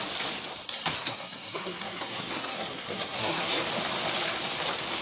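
Dozens of large fish sliding off a truck bed and dropping onto a heap of fish on wet pavement, a continuous run of wet slaps and thuds. A steady engine noise runs underneath.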